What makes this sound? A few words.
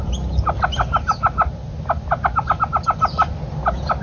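chicken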